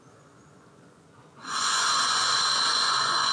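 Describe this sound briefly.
One long, loud, rasping breath-like sound.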